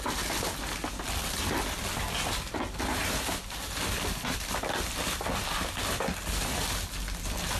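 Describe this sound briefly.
Thin plastic bag crinkling and rustling as it is handled, an irregular run of crackles without a break.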